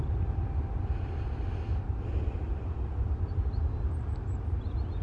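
Distant jet engines of a Boeing 737-800 taxiing: a steady low rumble.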